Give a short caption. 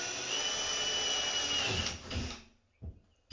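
AEG cordless drill running with its bit boring into drywall, in two long runs.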